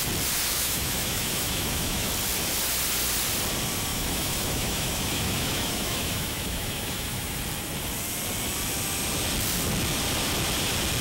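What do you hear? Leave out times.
Mini Skywalker FPV plane in flight, heard through its onboard link as a loud, steady rushing hiss over a faint electric-motor whine that rises and falls with the throttle.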